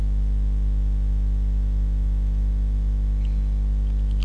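Steady electrical mains hum with its stack of overtones, and two faint clicks near the end.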